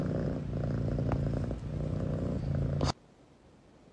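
A domestic cat purring softly, in a few stretches with short breaks, cutting off suddenly about three seconds in.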